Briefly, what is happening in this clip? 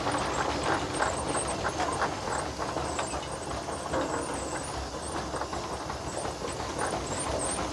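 Steam traction engine running.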